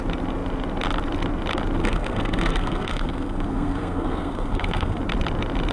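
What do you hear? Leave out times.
Car driving at road speed heard from inside the cabin: steady engine and tyre noise.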